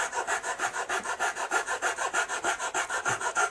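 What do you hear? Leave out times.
Flush-cut saw sawing through wooden trim in fast, even back-and-forth strokes, trimming a protruding end flush.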